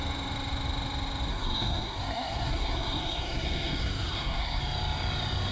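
EXI 450 Pro electric RC helicopter (an Align T-Rex 450 Pro clone) in flight: a steady whine from its motor and rotor, which steps up in pitch about one and a half seconds in.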